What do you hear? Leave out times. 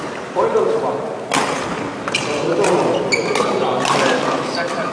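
Badminton rackets striking shuttlecocks in a feeding drill.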